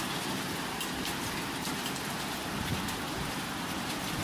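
Heavy rain falling in a steady hiss, with scattered sharp taps of drops.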